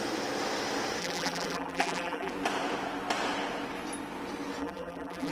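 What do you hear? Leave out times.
Steel roll forming machine running as sheet-metal strip feeds through its rollers.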